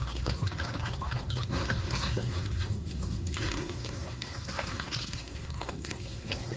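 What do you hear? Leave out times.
Shallow muddy ditch water sloshing and splashing irregularly as a bamboo-framed push net is pushed and scooped through it, with drips and trickles of water in between.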